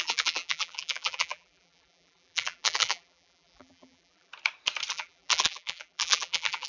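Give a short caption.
Typing on a mechanical keyboard: quick bursts of clicking keystrokes broken by short pauses.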